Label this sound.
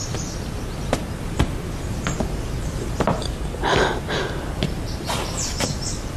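room tone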